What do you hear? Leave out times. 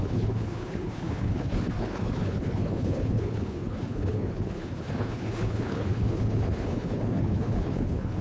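Steady wind buffeting the microphone aboard a Catalina 320 sailboat under sail, with choppy water rushing and slapping along the hull.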